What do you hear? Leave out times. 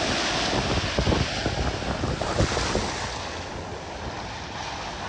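Small sea waves breaking and washing onto the beach, swelling and fading in surges, with wind rumbling on the microphone.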